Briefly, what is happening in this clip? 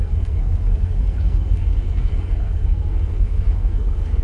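Steady low rumble of wind buffeting the microphone, with water washing against the breakwater's concrete tetrapods and a faint steady high tone.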